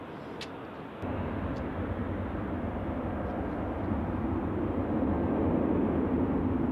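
Steady jet noise from an Airbus A320 that has just taken off gives way abruptly, about a second in, to louder Airbus A320 jet engines on the runway. That engine noise keeps rising, with a steady whine coming in near the end.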